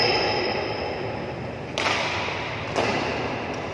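Two sharp cracks of badminton rackets hitting a shuttlecock, about a second apart, each followed by a short echo of a large hall, over steady hall noise.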